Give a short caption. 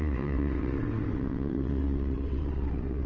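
Ski-Doo Summit two-stroke snowmobile engine running steadily under way.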